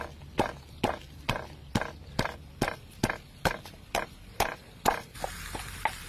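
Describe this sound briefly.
Pestle pounding chilies and garlic in a mortar.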